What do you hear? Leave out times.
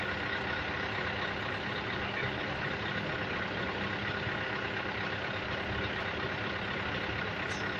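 Scania R450 truck's diesel engine idling steadily, an even low running sound with unchanging pitch.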